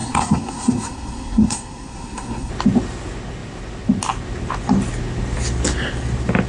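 Computer mouse clicking: a handful of sharp, separate clicks at irregular intervals, quiet overall.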